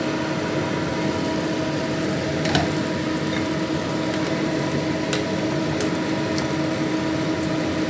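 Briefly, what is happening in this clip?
Steady hum of a kitchen appliance's fan, holding a few level tones.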